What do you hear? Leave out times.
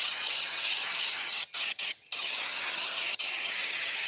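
Aerosol can of brake cleaner spraying.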